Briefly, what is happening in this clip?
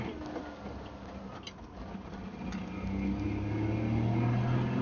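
Wartburg 311's three-cylinder two-stroke engine heard from inside the cabin while driving, pulling up in pitch as the car accelerates and dropping back at each gear change, with a thin rising whine alongside.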